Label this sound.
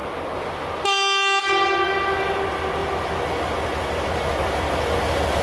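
train horn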